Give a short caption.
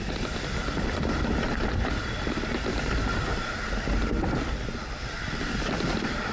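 Mountain bike descending a muddy forest trail, heard from a rider-mounted camera: wind buffeting the microphone with tyres rumbling over dirt and the bike rattling over bumps, with a steady high buzz that drops out a few times and several sharp knocks.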